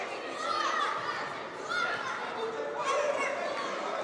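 Many overlapping young voices shouting and calling during an indoor youth football match, echoing in a large hall.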